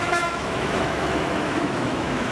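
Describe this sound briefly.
Busy road traffic running steadily.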